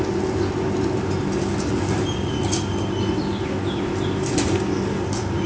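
A steady low hum, with a few faint clicks and rustles scattered through it.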